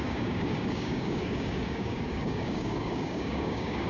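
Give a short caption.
Freight train of open coal wagons hauled by an ET22 electric locomotive rolling past: a steady, loud rolling rumble with repeated wheel clicks on the rails.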